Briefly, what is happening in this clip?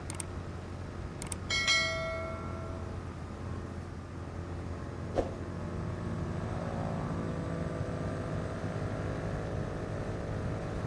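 Royal Enfield Continental GT 650's parallel-twin engine running at highway cruising speed under steady wind rush.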